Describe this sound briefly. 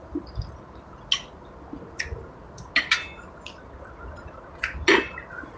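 Close-up eating sounds: irregular wet clicks and smacks of a mouth chewing fried chicken.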